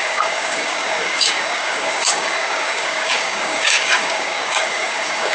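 Hand-held vegetable peeler scraping skin off a raw potato in short, sharp strokes at uneven intervals.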